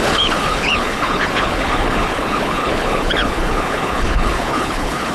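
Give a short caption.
Surf breaking and washing up a beach in a steady rush.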